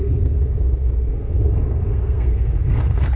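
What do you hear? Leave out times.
Steady low rumble of wind buffeting a handlebar-mounted camera while the bike is ridden, with a constant mid-pitched hum underneath.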